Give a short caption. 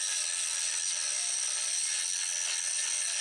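Inexpensive electric angle grinder with an aluminum grinding disc running under load, grinding old weld off an aluminum tube.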